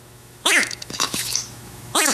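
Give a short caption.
Oshaberi Piropiro Doubutsu soft-plastic talking-animal squeeze toys squeaking as they are squeezed.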